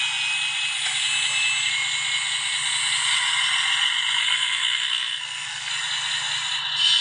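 Steady outdoor chorus of insects and frogs, with light rattling of small toy-truck wheels rolling over gravel.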